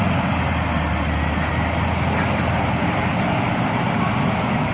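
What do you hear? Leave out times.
Toyota Land Cruiser engine running steadily under load while towing a disc harrow through dry soil.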